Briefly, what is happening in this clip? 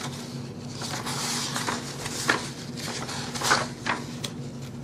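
Paper pages of a spiral-bound planner being turned and handled.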